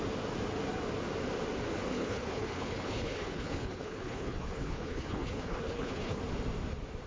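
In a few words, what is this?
freight train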